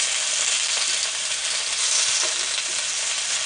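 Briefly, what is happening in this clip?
Sausages, potato slices and corn frying in a pan on a small wood stove: a steady sizzle that swells and eases, with a few short clicks and scrapes as the food is turned.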